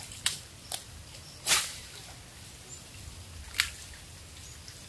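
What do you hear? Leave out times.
Small splashes and sharp clicks of a jump-frog soft lure being worked back across shallow water, scattered and irregular.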